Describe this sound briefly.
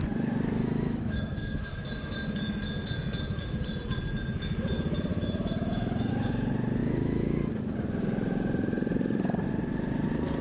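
Small motorcycle engine running under way.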